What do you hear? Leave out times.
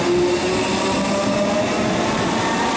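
Southern Class 313 electric multiple unit pulling away from a station platform, its traction motors humming in several tones that slowly climb in pitch as it gathers speed, over the rumble of the wheels on the rails.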